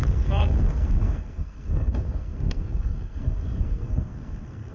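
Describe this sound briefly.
Cricket net practice.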